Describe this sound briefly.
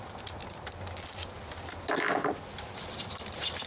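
Light clicks, taps and small clatters of hands working the plastic wiring connector clips on a car's ignition control module.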